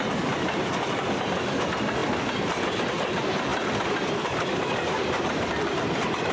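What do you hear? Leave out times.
Freight train's boxcars and covered hoppers rolling past close to the track: steel wheels running on the rails with a loud, steady rolling clatter.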